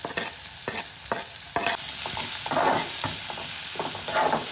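Chopped onions scraped off a wooden board with a metal spatula into hot oil in an aluminium kadhai, then stirred. The spatula scrapes and taps against board and pan while the oil sizzles, louder from about two seconds in.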